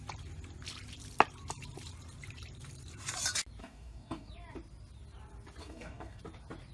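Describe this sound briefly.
Water sloshing and dripping as hands wash fish in a plastic basin.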